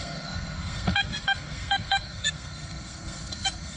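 XP Deus metal detector sounding a high-tone target signal as the coil sweeps back and forth over it: about six short beeps, mostly in pairs, starting about a second in. The signal is a solid 86 at 28 kHz under the full tones program.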